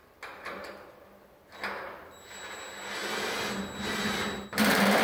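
Cordless drill running in a few short runs, driving the nut and bolt that clamp an alignment fin around a stainless steel stack pipe, loudest about four and a half seconds in, with a couple of light metal clicks before it.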